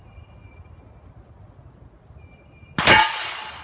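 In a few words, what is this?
revolver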